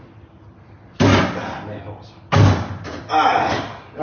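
Crowbar being worked into the bottom seam of a steel ATM cabinet: two sharp metallic clanks about a second and a half apart, each dying away over about a second.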